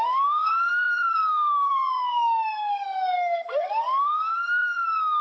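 Panic alarm siren from a smart-home automation system, played through its loudspeaker: a loud wailing tone that sweeps quickly up and then slowly down, twice. It sounds because the panic button was held for three seconds.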